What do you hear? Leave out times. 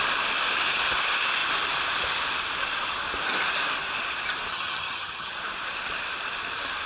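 Water rushing down an open water slide under a rider's inflatable tube, with wind on the microphone.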